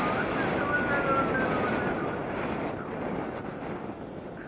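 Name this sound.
wind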